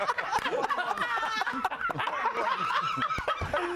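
Several men laughing at once, their chuckles overlapping.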